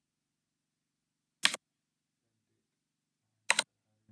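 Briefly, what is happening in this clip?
Keystrokes on a computer keyboard.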